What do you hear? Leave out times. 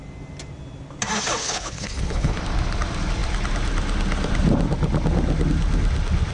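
Honda CR-V engine being started after its wiring harness was reworked.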